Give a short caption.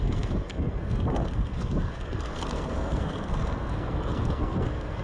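Cycling along a busy city road: a steady low rumble of wind on the microphone mixed with passing car traffic.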